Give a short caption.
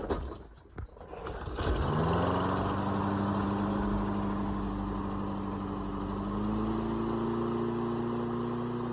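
Toro Recycler 22 push mower's single-cylinder engine pull-started.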